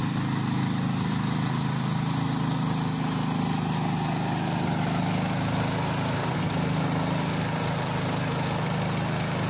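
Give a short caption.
Remote-control tracked orchard sprayer running steadily: a small engine hum under a continuous hiss from its mist blower.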